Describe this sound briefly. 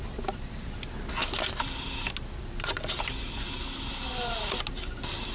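Handling noise from a camera being repositioned and zoomed: scattered light clicks and knocks.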